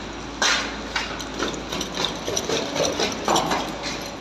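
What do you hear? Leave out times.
Footsteps scuffing on concrete steps.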